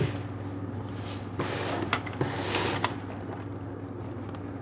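Handling noise from the camera being moved and pointed down: a rustle at the start, then two short stretches of rustling with a few light clicks about two to three seconds in, over a faint steady hum.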